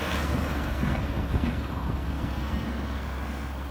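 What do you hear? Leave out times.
CAT 950M wheel loader's diesel engine running under load as it plows snow with its front blade and wing.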